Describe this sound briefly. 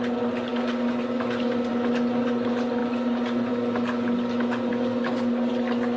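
Top-loading washing machine agitating a load in water: a loud, steady motor hum with water sloshing and many small clicks and splashes.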